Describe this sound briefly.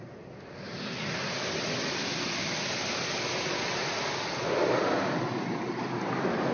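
High-pressure water jets of a D&S IQ touch-free car wash spraying over the car, heard from inside the cabin as a steady rushing hiss.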